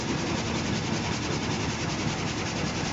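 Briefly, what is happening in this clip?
Sawmill drive machinery running: big belt-driven pulleys and flywheels under the mill floor, giving a loud, steady, rhythmic mechanical clatter.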